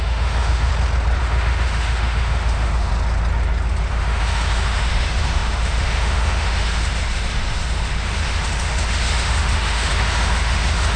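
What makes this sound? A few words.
aircraft engine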